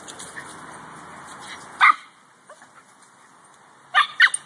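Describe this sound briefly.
Dogs playing, giving short, sharp yips and barks at irregular intervals.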